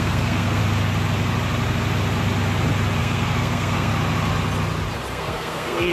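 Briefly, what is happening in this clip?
A 2000 Mitsubishi Lancer's engine idling steadily with the air conditioning switched on, its A/C compressor running while the system is being recharged with refrigerant.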